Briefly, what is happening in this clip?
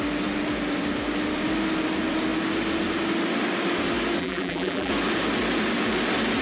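Massey Ferguson tractor's diesel engine running loud and steady, heard close to its exhaust stack.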